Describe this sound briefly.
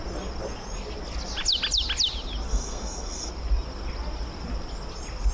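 Bird calls.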